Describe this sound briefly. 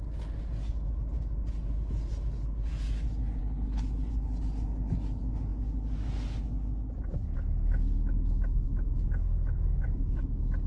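Lexus RC F Track Edition's 5.0-litre V8 heard from inside the cabin.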